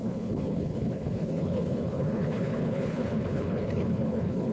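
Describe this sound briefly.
Kubota combine harvester running as it cuts rice, a steady low engine rumble that gets louder as the machine comes closer. Wind buffets the microphone.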